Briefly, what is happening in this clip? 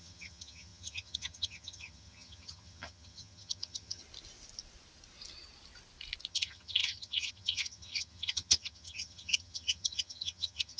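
Nine-week-old kitten chewing a mouse: faint, quick clicks of teeth on flesh and bone.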